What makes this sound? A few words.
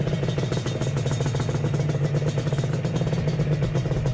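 motorcycle engine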